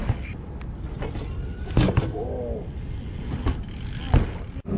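BMX bikes riding and jumping on a concrete plaza: a steady low rumble of tyres rolling, broken by several sharp knocks of wheels landing or hitting the pavement, the loudest about two seconds in. A short voice exclamation follows that knock.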